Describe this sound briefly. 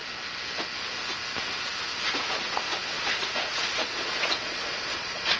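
Steady hiss under faint scattered rustles and light knocks from people moving about a small room.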